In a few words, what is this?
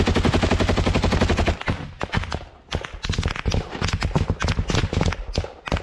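machine gun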